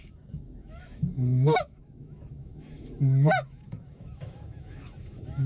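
Goose honking: three loud, sharply rising honks about two seconds apart, over fainter calling from a large flock of cackling and lesser Canada geese circling overhead.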